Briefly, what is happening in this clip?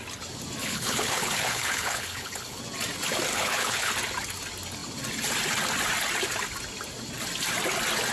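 Water and clothes sloshing in the tub of a Panasonic NA-FD10X1HRM top-load washing machine as its pulsator churns the wash back and forth.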